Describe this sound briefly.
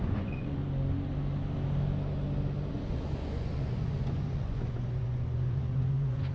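Chevrolet Colorado ZR2 pickup's engine running at steady revs as it climbs a dirt trail.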